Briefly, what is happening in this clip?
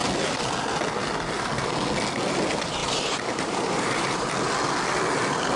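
Skateboard wheels rolling on pavement, a continuous gritty rumble, broken by several sharp wooden clacks of the board striking the ground.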